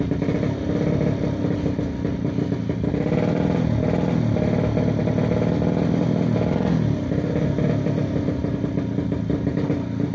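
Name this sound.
motorcycle engine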